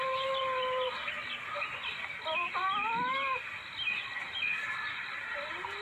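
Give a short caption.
Civet call played as a hunting lure.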